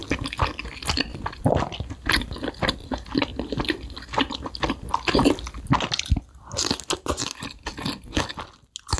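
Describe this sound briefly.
A person biting and chewing crispy fried chicken wings, the breaded skin giving many sharp, irregular crunches, with a few brief pauses between mouthfuls.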